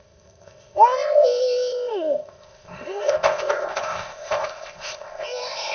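A toddler's wordless, high-pitched straining vocal sounds while pulling in a tug of war with a puppy: one long drawn-out cry about a second in that falls away at its end, a shorter one about three seconds in and another near the end, with short scuffling noises in between.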